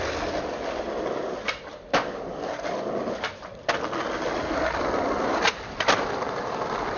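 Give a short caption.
Skateboard wheels rolling steadily over street pavement.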